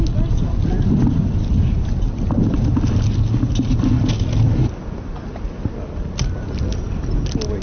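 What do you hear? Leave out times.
Indistinct voices of people talking in the background over a steady low rumble.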